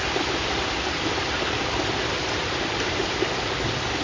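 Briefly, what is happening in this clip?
Small forest stream flowing steadily, an even rush of water.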